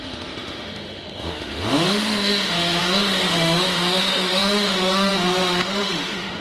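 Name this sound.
chainsaw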